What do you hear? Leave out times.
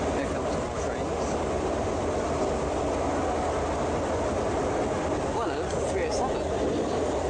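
Steady rumble of a passenger train running along the track, heard from inside the carriage, with a few sharp clicks from the wheels.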